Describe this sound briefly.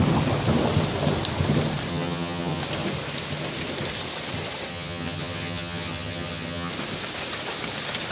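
Heavy rain pouring steadily during an electrical storm.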